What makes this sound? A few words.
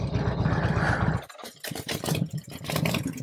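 motorcycle engine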